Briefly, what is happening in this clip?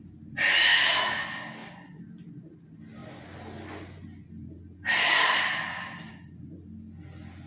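A man breathing hard in a steady rhythm through a Pilates rolling exercise: a quieter in-breath.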